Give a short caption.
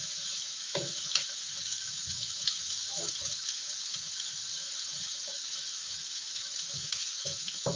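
Oil sizzling steadily in a wok as cubes of tempe, eggplant and small anchovies fry, with scattered knocks and scrapes of a wooden spatula against the pan as they are stirred.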